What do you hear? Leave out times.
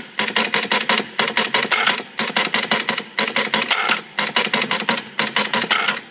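Gottlieb Gypsy Queen electromechanical pinball mechanism cycling by itself.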